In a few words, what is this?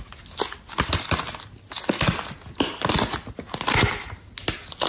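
clay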